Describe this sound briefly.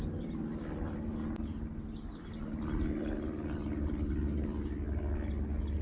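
A motor running steadily with a low rumble.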